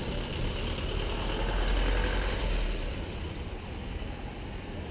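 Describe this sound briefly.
Town-centre street traffic: vehicle engines running over a continuous low rumble.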